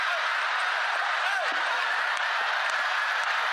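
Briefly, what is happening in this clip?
A large theatre audience laughing and applauding, a steady sustained roar of laughter with scattered individual laughs.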